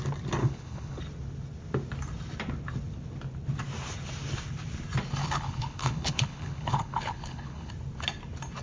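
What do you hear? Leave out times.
Light, scattered clicks and taps of freshly cast lead sinkers and their wire loops knocking against the wooden mold as they are handled and worked out, over a steady low hum.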